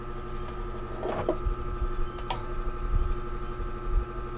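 A steady electrical hum with a few light clicks.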